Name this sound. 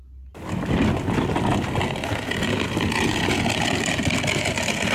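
kayak hull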